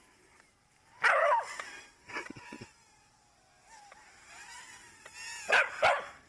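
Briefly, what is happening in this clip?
Small dog barking at a toy quadcopter in short bursts.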